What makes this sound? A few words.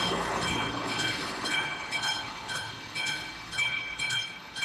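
crossing bell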